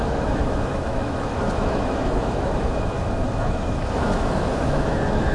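Mercedes-AMG GLE 53 Hybrid Coupe, with its 3.0-litre turbocharged straight-six, driving at speed: a steady rush of engine and road noise that swells slightly a little past the middle.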